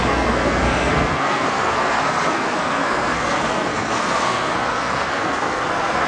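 Steady city street traffic noise from passing cars and vehicles, with a low rumble that drops away about a second in.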